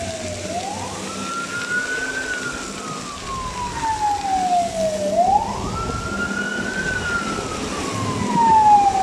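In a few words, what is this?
siren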